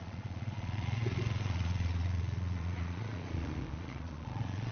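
An engine running close by: a steady low rumble that swells about a second in and eases slightly near the end.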